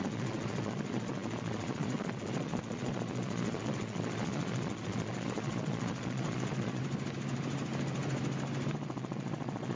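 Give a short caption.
Helicopter in flight: steady, loud rotor and engine noise with an even low drone, unchanging throughout.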